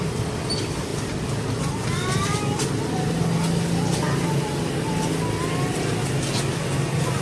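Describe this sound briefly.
Street-market ambience: voices talking in the background over a steady low hum.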